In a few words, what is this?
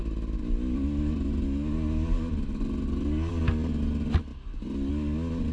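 dirt bike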